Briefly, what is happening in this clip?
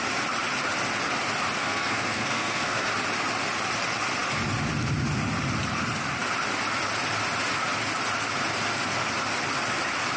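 Heavy rain pouring down onto a flooded street, a steady hiss.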